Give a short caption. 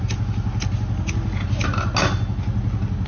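Parts of a sprayer pump head being handled on the floor.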